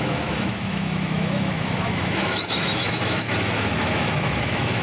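Steady street traffic noise with a low engine rumble. A brief high squealing tone comes about two and a half seconds in.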